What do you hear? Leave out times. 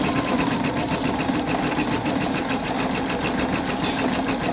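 Computerised embroidery machine stitching into a terry-towel face washer: the needle strikes in a fast, even rhythm over a steady motor whine that drifts slightly in pitch.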